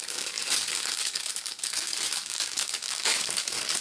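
Thin clear plastic bags holding model-kit parts crinkling as they are handled, a dense run of crackles.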